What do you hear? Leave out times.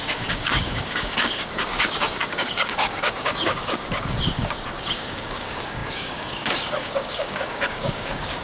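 A dog panting, with many short, irregular clicks and ticks throughout.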